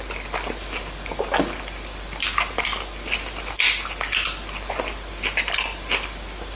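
A person chewing a mouthful of chicken dürüm wrap, with irregular mouth clicks and smacks, the sharpest about four seconds in.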